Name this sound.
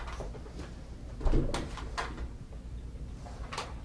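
handling noise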